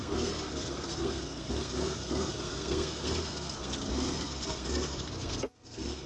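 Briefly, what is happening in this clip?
ATV engine running while it is ridden along a dirt track, heard up close from the rider's seat.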